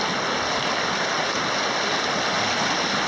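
River rapids rushing steadily over rocks.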